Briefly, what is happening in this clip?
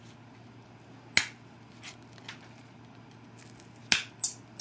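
Pressure flaking an obsidian biface with a copper-tipped pressure flaker on a heavy abraded platform.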